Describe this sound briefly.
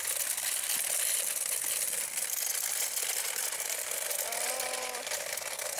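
Roller-skate wheels rolling steadily over rough concrete paving, a continuous gritty rolling noise as the skater circles.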